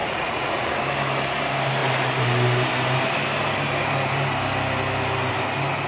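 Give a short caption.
Upright bagless vacuum cleaner running steadily while it is pushed over carpet.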